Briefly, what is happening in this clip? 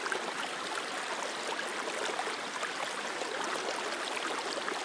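Running river water: a steady, unbroken rush of a stream flowing over rocks.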